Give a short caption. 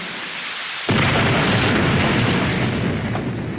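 Thunderstorm.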